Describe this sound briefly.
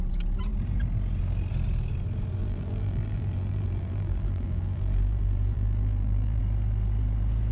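Tractor engine running steadily, heard from inside the cab while clearing snow.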